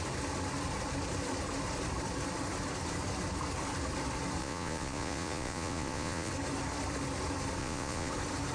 koeln, street after heavy rain - koeln, street gutters after heavy rain
recorded june 22nd, 2008, around 10 p. m.
project: "hasenbrot - a private sound diary"
Cologne, Germany